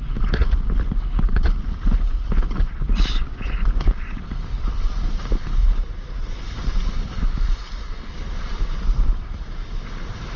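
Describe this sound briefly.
Wind rumbling on an action camera's microphone over water sloshing around a stand-up paddleboard.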